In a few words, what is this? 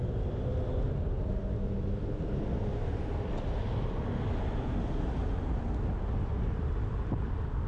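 traffic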